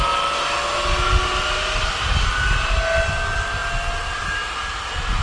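Bombardier Talent 2 (class 442) electric multiple unit pulling away, its traction motors giving a whine of several tones that climbs slowly in pitch as it accelerates and fades into the distance. Irregular low gusts of wind noise on the microphone.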